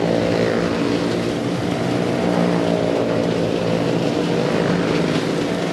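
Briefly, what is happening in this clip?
A small car's engine running at steady, fairly high revs as the car circles the vertical wooden wall of a well-of-death drum.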